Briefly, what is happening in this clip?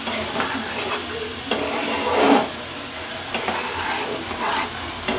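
Wooden spatula stirring green peas through a thick, wet masala gravy in a non-stick pan: wet scraping swishes with a few sharp taps of the spatula against the pan.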